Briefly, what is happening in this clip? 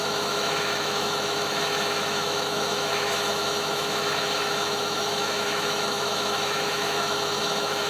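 Steady hum of saltwater-aquarium equipment: one constant mid-pitched tone with fainter steady tones over a low hiss.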